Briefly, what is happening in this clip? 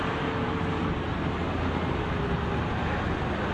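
Massey Ferguson 7726 tractor's six-cylinder diesel engine running hard and steady under pulling load, with a faint whine that comes and goes.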